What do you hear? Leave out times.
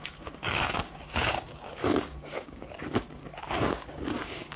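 Chunks of frozen pink crushed ice being bitten and chewed.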